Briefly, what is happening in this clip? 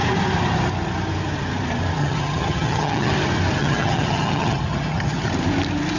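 Propane-fuelled Cat forklift engine running steadily as the truck drives and turns, its pitch drifting up and down a little.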